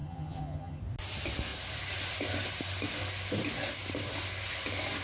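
Chopped leafy greens frying in a kadai with a steady sizzle, a metal spatula clicking and scraping against the pan as they are stirred. The sizzle starts abruptly about a second in.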